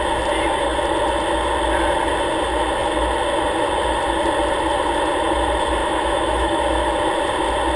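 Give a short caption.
Steady drone of a light propeller aircraft heard inside the cockpit: engine and propeller noise mixed with airflow.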